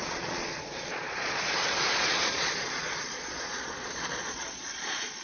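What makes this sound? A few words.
waterfall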